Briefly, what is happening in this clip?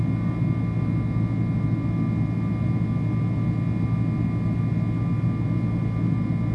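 Steady drone of a Boeing 767-300ER's GE CF6 turbofan engines, heard inside the cabin near the wing while the airliner climbs out after takeoff. A constant low rumble carries a couple of thin, steady whining tones above it.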